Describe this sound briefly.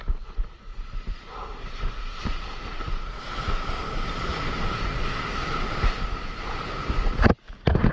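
Wind buffeting an action camera's microphone over seawater rushing and splashing around a stand-up paddleboard in the surf, with scattered knocks of the paddle and board.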